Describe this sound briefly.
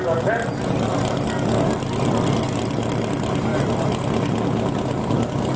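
V8 engine of a NASCAR Canadian Tire Series 2010 Ford Fusion stock car idling steadily and loudly.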